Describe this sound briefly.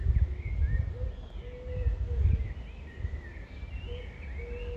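Outdoor ambience of small birds chirping and twittering.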